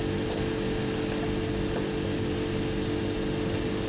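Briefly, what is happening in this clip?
Steady electrical hum with a few fixed tones under an even hiss, with a handful of faint ticks.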